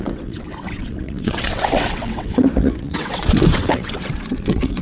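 Water splashing in two bursts, about one and a half seconds in and again around three seconds in, as a hooked bass is fought in close to the boat.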